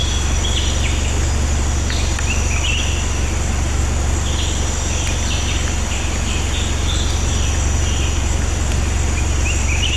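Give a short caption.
Forest ambience: a steady high drone of insects, with birds chirping on and off, over a constant low rumble.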